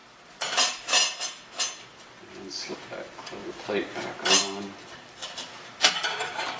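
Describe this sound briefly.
Small metal bolts and parts clinking and clicking against the aluminium pump plate and lower-unit housing of an outboard motor as they are handled and pulled out. It is a string of sharp metallic clicks in clusters, some ringing briefly.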